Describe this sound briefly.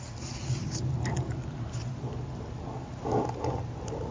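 Handling noise: clear plastic gloves rustling and crinkling as hands turn a diesel fuel pump over, with a few light clicks, over a steady low hum.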